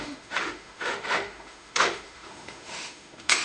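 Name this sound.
metalworking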